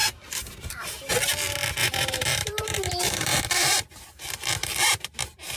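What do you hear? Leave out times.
Close, irregular rubbing and scraping noises, like things being handled and brushed right against the microphone.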